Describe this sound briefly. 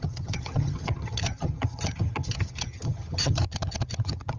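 Irregular clicking, knocking and rattling of hand tools and plastic and metal parts being worked on at the clutch pedal assembly under the dashboard.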